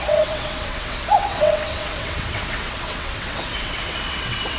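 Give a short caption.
Common cuckoo calling its two-note "cuck-oo".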